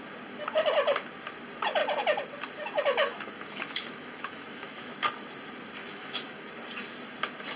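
Three short whining cries from a small pet, about a second apart, followed by a few sharp clicks of cutlery on a dish.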